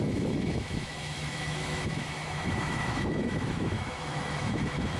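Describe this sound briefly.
Airbus A319 airliner's twin jet engines running at taxi power, a steady high whine over a low hum, as the jet taxis past. Gusty wind buffets the microphone throughout.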